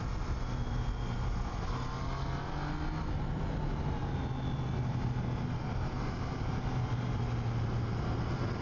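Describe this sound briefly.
Triumph Trident 660's inline three-cylinder engine under way, its pitch rising several times as it accelerates and falling back in between, over heavy wind rush on the microphone.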